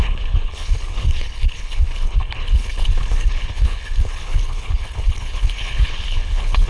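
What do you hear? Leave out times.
Mountain bike ridden over a dirt trail.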